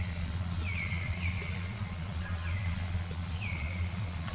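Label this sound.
animal call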